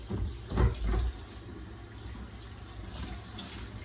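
Kitchen tap running into a stainless steel sink as it is rinsed out by hand, with a sharp knock against the sink just under a second in.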